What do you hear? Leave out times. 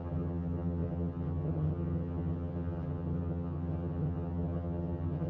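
Steady rumble of jet engines and rushing air inside a jet airliner's cabin in cruise flight, with a faint steady hum.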